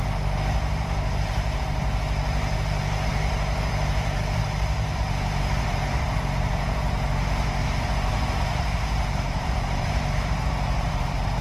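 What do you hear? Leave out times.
Light single-engine airplane's piston engine and propeller droning steadily on final approach.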